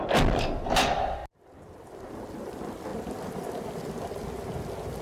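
Thunderstorm: two loud thunder cracks in the first second and a half, then the sound cuts off suddenly. Steady rain with a low rumble fades in and runs on.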